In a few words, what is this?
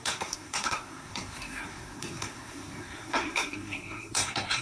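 spoon and bowl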